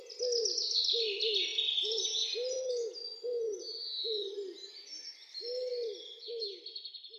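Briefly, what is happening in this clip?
Common wood pigeon cooing.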